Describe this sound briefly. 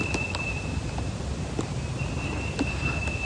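A distant animal call.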